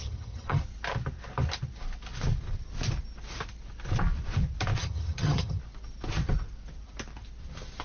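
Wooden shiplap ceiling board knocking and tapping against the ceiling boards as it is pushed up and slid into place by hand, with a short scrape near the start, then a string of irregular knocks.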